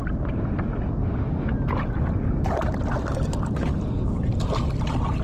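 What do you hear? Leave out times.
Choppy seawater sloshing and splashing close to the microphone.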